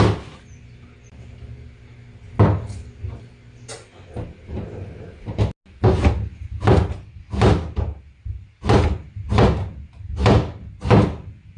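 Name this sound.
knife chopping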